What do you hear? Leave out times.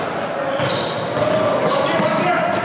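A basketball bouncing on a hardwood gym floor in live play, mixed with players' voices, all echoing in a large hall. The impacts are short, sharp and irregular.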